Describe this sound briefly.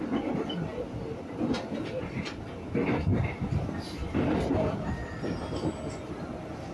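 Inside an ex-JR 205-series KRL Commuter Line electric train under way.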